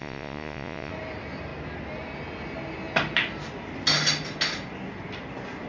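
Snooker balls clicking: a sharp click of the cue tip on the cue ball about three seconds in, a quick second click as the cue ball strikes a red, then a louder cluster of knocks as the red drops into a pocket, and one last click about half a second later.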